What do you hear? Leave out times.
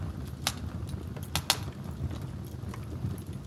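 Open wood fire crackling under a pot, with scattered sharp pops.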